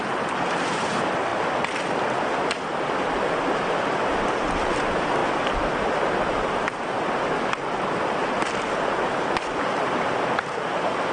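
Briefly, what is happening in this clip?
Stream water rushing steadily, with now and then a light click or knock.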